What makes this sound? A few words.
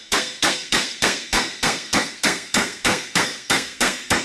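hammer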